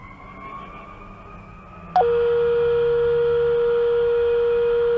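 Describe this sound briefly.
Radio dispatch alert tones.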